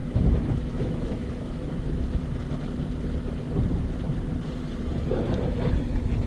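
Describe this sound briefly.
Boat engine running steadily at trolling speed, a constant low hum, with wind buffeting the microphone and a couple of brief thumps.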